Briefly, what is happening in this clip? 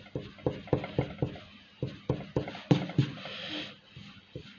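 Pencil shading on paper.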